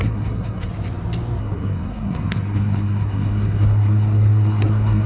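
A steady low hum, with light, irregular clicks of steel bolts and small parts being handled and sorted by hand on a rubber mat.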